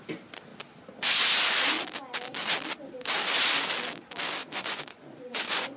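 Repeated loud rubbing swishes, five or six of them, each lasting up to about a second, with faint voices underneath.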